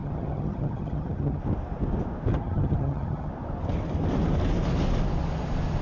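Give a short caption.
Steady low rumble of a moving car, engine hum and tyre noise.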